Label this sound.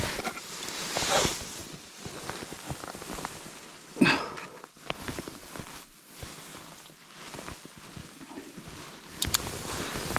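footsteps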